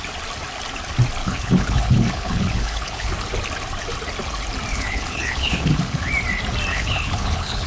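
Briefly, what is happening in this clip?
Steady trickling, stream-like sound, with small clusters of short high chirps now and then and a few soft low thumps.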